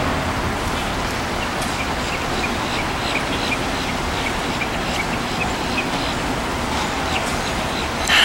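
Outdoor ambience with small birds chirping in quick short notes over a steady background hum. A sudden, louder burst of noise comes a little after seven and a half seconds in and fades within about half a second.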